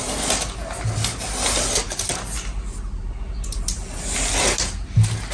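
Backing being peeled off strips of double-sided tape while a stiff carpet section is handled and rubbed down, giving crisp rustling and tearing with a few sharp clicks and two soft thumps.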